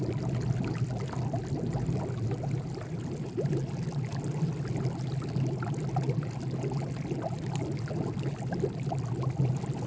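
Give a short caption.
Liquid boiling in a round glass flask on an electric heater: a steady rush of bubbling and popping over a low hum.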